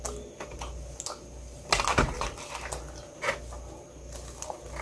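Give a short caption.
Hands handling takeout food: scattered light clicks and crinkles from a plastic dipping-sauce cup and a cardboard pizza box.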